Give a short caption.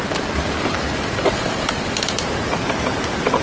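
Aftermarket drag clicker on an ABU Ambassadeur 4500C baitcasting reel clicking in several runs of rapid clicks, with short pauses between them.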